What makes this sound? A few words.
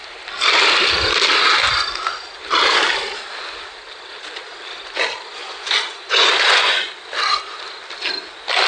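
ambience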